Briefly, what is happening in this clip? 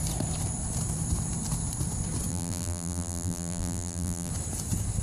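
A horse's hooves thudding on grass as it trots on a lunge line.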